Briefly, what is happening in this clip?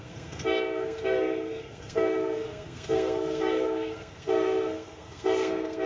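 Diesel locomotive's air horn sounded again and again in about twenty short and longer blasts, a chord of a few close tones, with the train's running rumble underneath.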